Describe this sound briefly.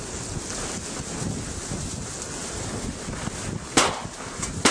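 Steady rumbling and rustling noise on the camera microphone.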